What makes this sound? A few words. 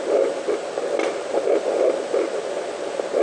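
fetal doppler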